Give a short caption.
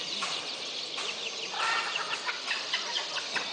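Many caged birds chirping and trilling together.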